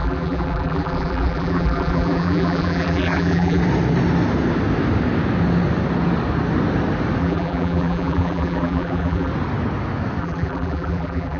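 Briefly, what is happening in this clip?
Road traffic.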